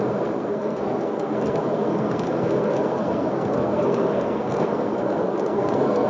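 Steady cabin noise of a Ferrari Roma cruising gently on a paved road: an even road and tyre rumble with a low engine hum underneath.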